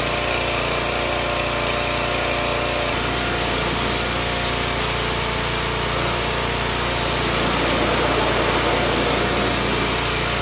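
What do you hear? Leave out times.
Pressure washer running: a steady engine hum under the hiss of the high-pressure spray. The sound changes abruptly a few times, as one take cuts to the next.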